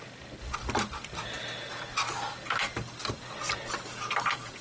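Scattered small clicks and knocks of a hand fitting a circuit board and its ribbon wiring into an opened transistor radio's plastic cabinet, with one sharper click just past halfway.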